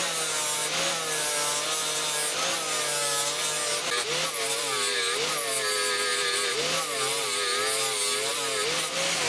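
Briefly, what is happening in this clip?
Power drill spinning a pink mounted grinding stone inside the eye of an old axe head to grind out rust.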